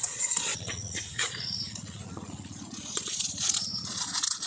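Raw rooster pieces sizzling with a steady hiss as they go into a hot pot of frying onions and chillies, with scattered small clicks. A low rumble runs under most of it.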